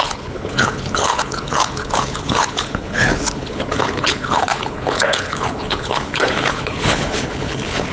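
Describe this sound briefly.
Close-miked eating sounds: biting and chewing glazed beef bone marrow, with irregular wet mouth smacks and clicks. A metal spoon scrapes marrow out of the bone at times.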